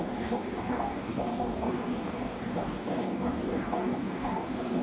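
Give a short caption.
Aquarium air stones bubbling steadily, a constant watery babble of bubbles rising and breaking at the surface.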